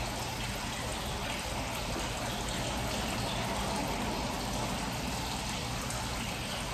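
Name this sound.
ambient noise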